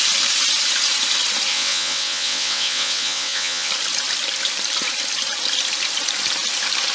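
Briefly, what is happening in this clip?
Minced onion frying in hot oil in a large aluminium pot.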